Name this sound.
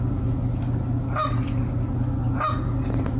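goose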